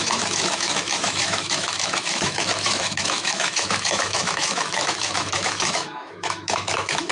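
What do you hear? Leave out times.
A hand utensil beating egg, sugar and oil in a plastic mixing bowl.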